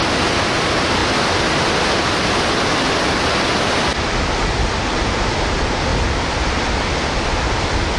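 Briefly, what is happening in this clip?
Snoqualmie Falls in flood: a loud, steady rush of floodwater pouring over the falls and crashing into the plunge pool.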